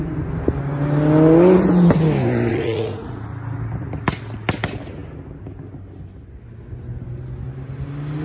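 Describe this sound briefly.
Volkswagen Golf GTI Mk6 with a 2.0-litre turbocharged four-cylinder and a crackle tune, pulling away and revving up and down through the gears. A few sharp pops and crackles come from the exhaust as the throttle closes.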